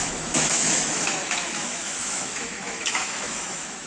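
Ice hockey play on the rink: a steady scrape of skates on the ice, broken by several sharp clacks of sticks and puck, the loudest about half a second in.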